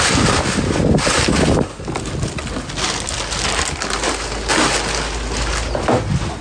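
Plastic wrapping crinkling and rustling in irregular bursts as plastic-bagged items in a cardboard box are handled, busiest in the first two seconds.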